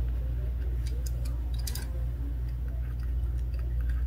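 Pen writing on a paper planner sheet: faint scratching and light ticks of the pen tip, over a steady low hum.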